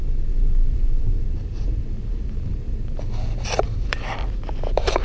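Low engine and road rumble inside a car's cabin as it slows into a parking space, louder in the first second or so. From about three seconds in comes a run of small clicks and rattles.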